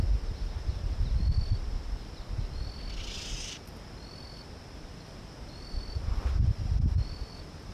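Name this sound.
insect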